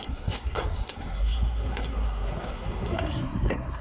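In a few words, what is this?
footsteps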